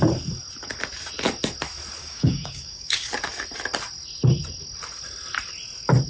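A steady chorus of crickets or other insects, with scattered knocks and clicks as small plastic spice containers are handled: caps snapped on and off and jars set down on a wooden table. The sharpest knocks come about two, four and five and a half seconds in.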